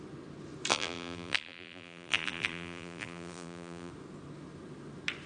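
Snooker shot: the cue tip strikes the cue ball and the hard resin balls click against each other and the cushions. There are sharp single clicks about one and one and a half seconds in, the second the loudest, then a quick cluster of clicks around three seconds and one more near the end.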